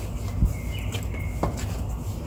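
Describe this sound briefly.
Hands kneading soft yeast dough on a floured countertop: faint, irregular rubbing and pressing, with light taps and a few sharper knocks as the dough is pushed and turned against the counter.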